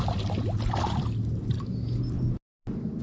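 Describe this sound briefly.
A hooked bass splashing and thrashing at the water's surface beside a boat, over a steady low hum. After a short break, two or three dull thumps.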